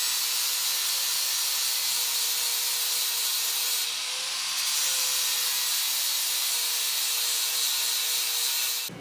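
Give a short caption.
Angle grinder cutting through a large steel pipe, its motor pitch sagging and recovering under load.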